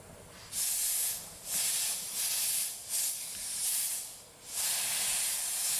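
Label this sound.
steam locomotive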